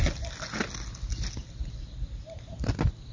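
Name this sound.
wind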